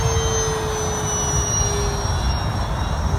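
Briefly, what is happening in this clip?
Radio-controlled model OV-10 Bronco flying past overhead.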